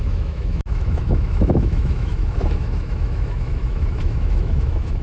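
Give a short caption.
Truck engine and road rumble heard inside the cab while driving on a dirt road, with a few short knocks.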